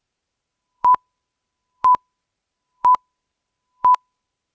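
The BBC Greenwich Time Signal, the 'pips': five short beeps of the same pitch, evenly spaced one second apart. They count down the last seconds to the hour.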